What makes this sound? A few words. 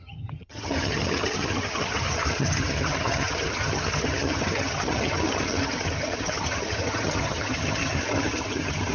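pipe water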